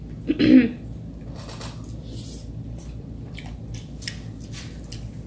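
Close-up eating sounds: soft chewing and mouth noises with small clicks of metal spoons on paper plates, and one short voice sound about half a second in.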